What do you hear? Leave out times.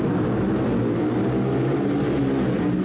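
Small four-stroke engines of mini shifter ATVs running at race speed, revving up and down with stepping changes in pitch as the quads race past.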